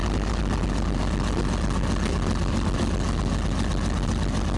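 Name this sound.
tank engine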